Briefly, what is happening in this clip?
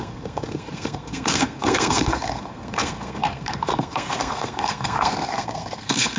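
Cardboard packaging of a GoPro box being handled and pried at: irregular scrapes and rubs with sharp clicks.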